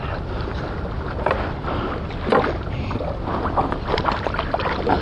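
Knocks and taps aboard a small outboard skiff as a hooked corvina is landed: a light knock about one and a half seconds in, a sharper one about a second later, then a run of small clicks and taps near the end, over faint water and wind noise.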